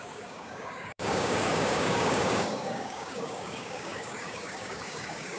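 Mountain stream rushing down a sloping rock slab in a small cascade, a steady hiss of white water. About half a second in it cuts out for an instant, then comes back much louder for about a second and a half before settling to its steady level.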